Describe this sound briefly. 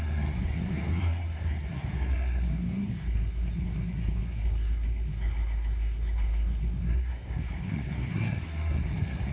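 The engine of a stripped, roll-caged race car running while the car sits still, heard from inside the cabin. It is a loud, low rumble that rises and falls slightly in pitch.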